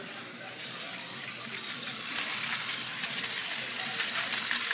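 Motorized toy train running along plastic track, its small motor and gears whirring, growing louder about a second in, with sharp clicks from about two and a half seconds in.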